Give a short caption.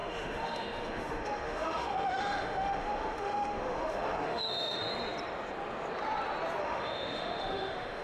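Wrestling-tournament hall ambience: background voices of coaches and spectators, with short high squeaks and a few dull thuds from the mat.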